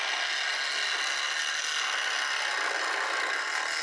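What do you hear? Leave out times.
Wood turning on a homemade lathe: a chisel cutting a spinning wooden blank, a loud steady scraping hiss over the running motor.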